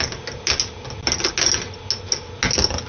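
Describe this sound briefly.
K'nex ball machine running.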